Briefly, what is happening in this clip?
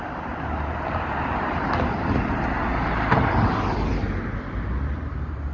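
A car, a white SUV, driving past close by.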